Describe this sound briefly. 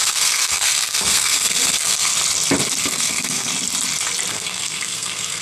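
Water poured into hot tempering oil with mustard seeds, green chillies and curry leaves: a loud sizzle that starts suddenly and slowly dies down.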